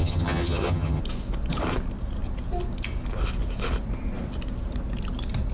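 A person slurping a mouthful of noodles at the start, then chewing, with short sharp clicks and smacks throughout, the loudest a little under half a second in.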